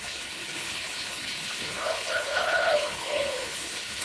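Coconut rolls deep-frying in hot oil, a steady sizzle. About two seconds in, a drawn-out pitched call sounds in the background for about a second and a half.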